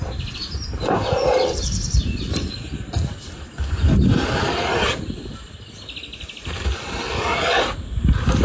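Kitchen knife slicing raw lamb heart and liver on a wooden cutting board, with a sharp knock of the blade on the board about a second in. Birds chirp faintly in the background.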